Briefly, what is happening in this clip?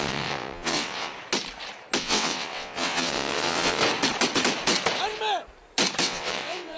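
Close-range automatic rifle fire.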